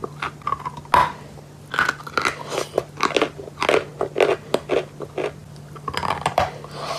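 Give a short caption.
Close-miked biting and crunching of chalk pieces.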